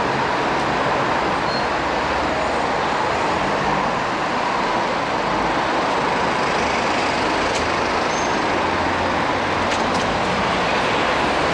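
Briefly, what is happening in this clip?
Steady city traffic noise.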